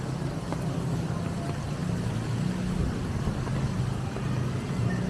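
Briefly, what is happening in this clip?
Motor vehicle engine running steadily with a low hum, over a steady hiss of rain on the street.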